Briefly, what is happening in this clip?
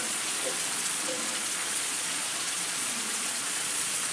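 Water splashing steadily into a koi pond, an even hiss that does not change.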